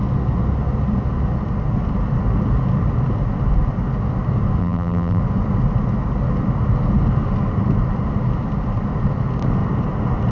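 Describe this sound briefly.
Car pulling away from a standstill and driving on a wet road, heard from inside the car.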